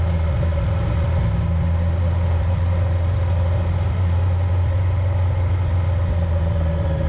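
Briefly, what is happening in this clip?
A vehicle's engine running steadily, with a loud, even low drone and a few faint steady tones above it throughout.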